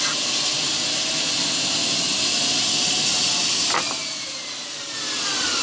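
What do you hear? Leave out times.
Large bandsaw running and cutting through poplar wood: a loud, steady machine noise with several whining tones that fall in pitch.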